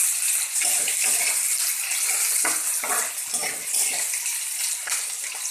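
Sliced onions sizzling in hot oil in a kadhai as they are stirred with a spatula, a steady hiss broken by short clicks of the spatula against the pan, the sharpest about three and a half seconds in and again about four and a half seconds in.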